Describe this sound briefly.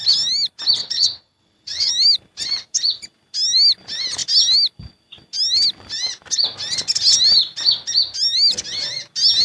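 Bird-lure recording of small sunbirds known locally as sogon (sogok ontong) and konin (kolibri ninja) calling in agitation. Rapid strings of short, high chirping notes are chopped by sudden breaks into silence.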